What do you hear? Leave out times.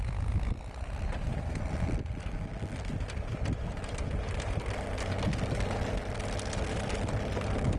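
1968 Bombardier tracked snow machine running and pushing snow with its front plow, its engine and tracks clattering and the snow crunching. It is loudest mid-way as it comes close.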